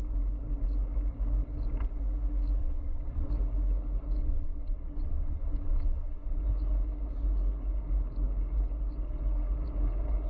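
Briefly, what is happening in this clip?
Wind buffeting the microphone of a camera mounted on an e-bike riding along a highway, a loud steady low rumble with road noise under it, and a faint regular ticking through it.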